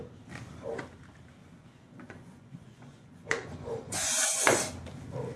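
Small plastic clicks as a black airsoft part is handled and twisted, then a short loud hiss of pressurised gas escaping about three and a half seconds in.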